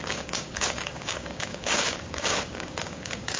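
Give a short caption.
Plastic layers of a Dayan + MF8 crazy five-layer pentahedron twisty puzzle clicking and clacking irregularly as it is turned by hand to scramble it.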